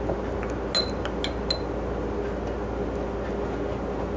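Metal parfait spoon clinking against a crystal champagne flute while spooning pudding in: about four sharp clinks in the first two seconds, the loudest about a second in with a short glassy ring.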